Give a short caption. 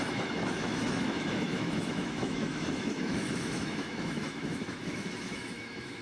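Heritage passenger carriages rolling past on the track, their wheels clattering over the rails.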